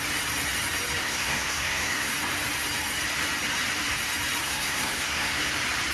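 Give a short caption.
Large sawmill band saw running and cutting through a wooden slab: a steady mechanical whirr and hiss over a constant hum.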